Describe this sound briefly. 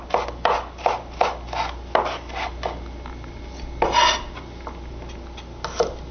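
Chef's knife mincing garlic on a wooden cutting board.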